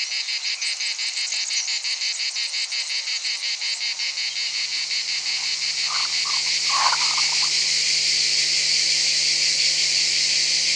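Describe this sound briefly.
A chorus of cicadas buzzing in a fast, even pulsing.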